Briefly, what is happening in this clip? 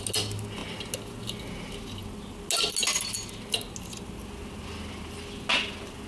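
Scattered clinks and knocks of glass and metal as a vacuum tube's broken-off glass envelope and bench tools are handled.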